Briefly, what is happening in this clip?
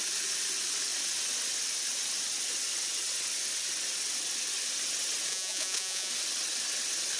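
Vibratory tumbler for polishing gemstones running, its bowl of small abrasive media pellets churning with a steady, high-pitched hiss.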